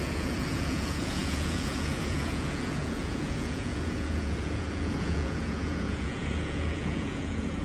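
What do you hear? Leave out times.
Diesel engines of snow-removal machines running with a steady low drone.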